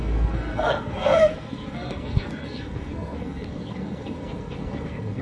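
A chicken calling: one loud call about a second in, then fainter short calls, over steady outdoor background noise.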